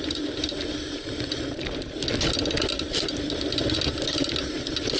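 Mountain bike rolling fast over a rocky singletrack: knobby tyres crunching over loose stones, with a constant clatter of rattles from the bike over the bumps and a low rumble underneath.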